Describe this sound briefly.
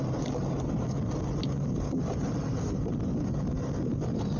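Boat outboard engine idling steadily, an even low hum that does not change.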